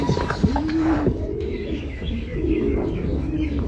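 A bird giving low, repeated calls, each note rising and then falling, with faint higher chirps from other birds.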